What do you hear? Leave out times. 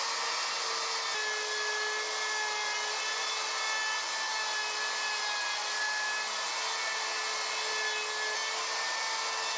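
Ryobi handheld router running at full speed while cutting away the background wood of a carved sign: a steady high whine that wavers slightly in pitch as the bit bites in.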